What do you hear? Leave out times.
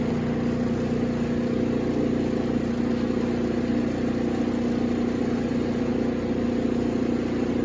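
Gas two-stage snowblower engine running steadily.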